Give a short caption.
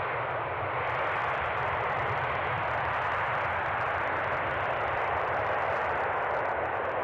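Silkway West Boeing 747-400 freighter's four jet engines on final approach, with a thin whine over the roar.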